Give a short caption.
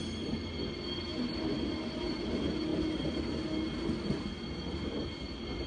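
Passenger coaches of a departing ÖBB Nightjet night train rolling slowly past, the wheels running on the rails with a steady high squeal.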